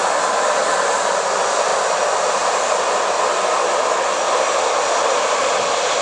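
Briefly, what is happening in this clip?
Airbus A320-214's CFM56 turbofan engines running at taxi power as the airliner taxis past.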